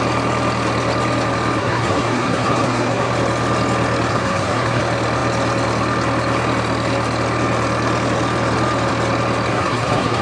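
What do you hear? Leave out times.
Tractor engine running steadily while pulling a Case 281 hay rake through cut hay, with a constant high whine over the engine noise.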